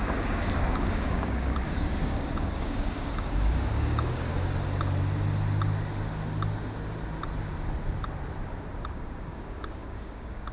berlin, street crossing, grossbeerenstr - obentrautstr
Berlin, Germany